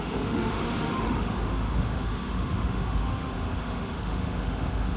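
A vehicle engine running steadily, a low continuous rumble.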